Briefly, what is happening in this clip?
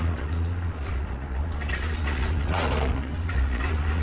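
Hands pressing and working a carbon fibre headlight cover onto a car's headlight: scattered light rustles and scrapes.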